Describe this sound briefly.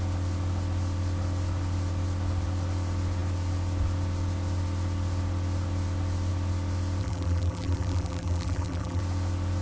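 Steady low electrical hum with a faint hiss, the recording's background noise, and no other sound.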